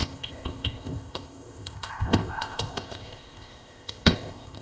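Small metal precision tool clicking and scraping against the plastic mid-frame of a Samsung Galaxy S3 as worn small plastic parts are worked loose. It is a scatter of sharp clicks, busier about two to three seconds in, with the loudest click a little after four seconds.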